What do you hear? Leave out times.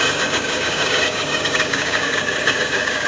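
Bandsaw running with its blade cutting lengthwise through a small ash log with the bark on: a steady motor hum under the rasp of the blade in the wood.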